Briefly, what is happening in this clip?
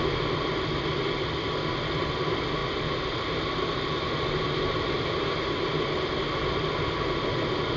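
Indoor vertical wind tunnel running.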